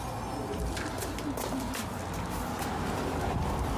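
A bird cooing low, with a few sharp clicks in the middle.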